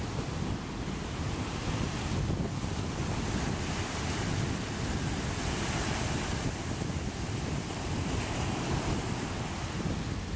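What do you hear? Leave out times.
Small surf breaking and washing up a sandy beach.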